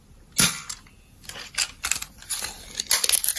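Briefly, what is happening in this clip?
Handling noises of a small plastic X-Shot foam-dart blaster: sharp plastic clicks and short scraping and rustling sounds at uneven intervals as darts are loaded and the orange priming handle is pulled back.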